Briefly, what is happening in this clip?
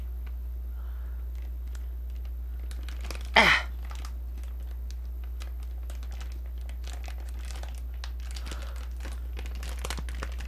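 A plastic snack wrapper being crinkled and torn open by hand: many fine crackles throughout.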